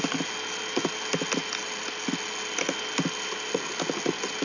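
Computer keyboard typing: a dozen or so irregular key clicks over a steady background hiss.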